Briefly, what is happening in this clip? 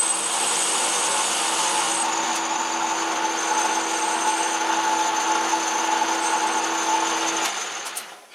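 Atlas metal lathe running while an insert turning tool faces the side of a metal pulley: a steady machine hum with cutting hiss and a high whine.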